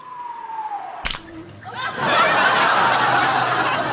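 A descending whistling tone as the golf ball falls, cut off about a second in by a sharp smack as it lands in an ice cream cone, then loud audience laughter.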